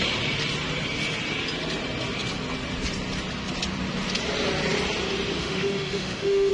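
Street traffic noise with vehicles running, and a vehicle horn sounding one steady note, loud for about a second near the end.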